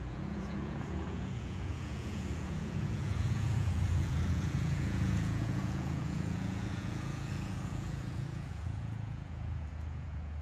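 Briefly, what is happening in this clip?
City street traffic.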